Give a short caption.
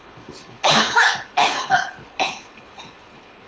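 A woman coughing in three fits, each opening with a loud burst and trailing off in shorter ones, as her body jerks while she relives electricity being run through her body.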